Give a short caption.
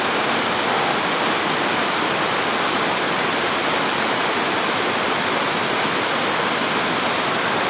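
Water rushing over rocks in a mountain stream, a steady rush.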